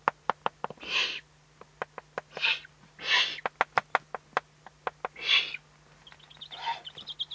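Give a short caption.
Eurasian eagle-owl chicks giving repeated raspy, hissing begging calls while being fed, with many sharp clicks in between.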